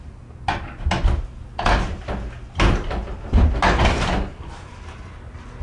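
An old glass-paned wooden door being worked open: a run of rattles and clunks from the handle and latch over about four seconds, the loudest about two-thirds of the way through.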